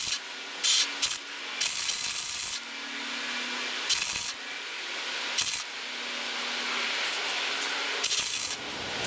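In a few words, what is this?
welder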